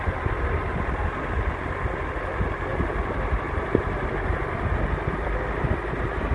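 Vehicle engine running at low speed, heard from inside the cab as it creeps along in a traffic jam: a steady low rumble, with a small knock about four seconds in.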